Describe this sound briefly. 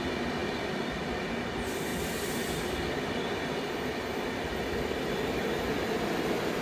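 Newag Griffin EU160 electric locomotive pulling away under power: a steady electrical whine of several tones, with a lower tone rising in pitch as it gathers speed.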